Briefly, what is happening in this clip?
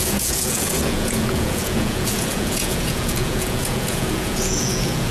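Paper strips and a small paper disc being handled and pressed by fingers.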